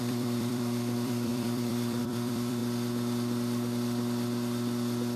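Strauch Mad Batt'r XL electric drum carder running at low speed: a steady electric motor hum, with a faint tick about every three seconds.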